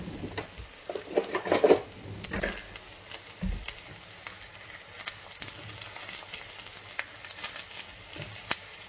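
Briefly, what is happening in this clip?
Apple spring rolls frying in oil and caramelising sugar in a pan, a low sizzle with scattered fine crackles.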